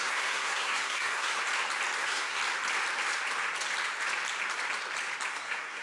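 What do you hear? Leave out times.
Large audience applauding.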